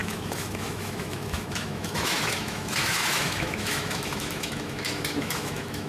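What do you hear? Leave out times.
Puppies scuffling and tugging at a plush fabric toy on a foam mat: irregular rustling of cloth, patter of small paws and light knocks, with louder flurries now and then.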